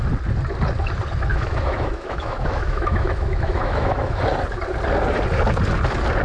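Wind buffeting the microphone, mixed with the rumble and rattle of a mountain bike rolling down a loose dirt trail.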